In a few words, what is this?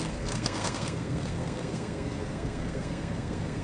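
boiling water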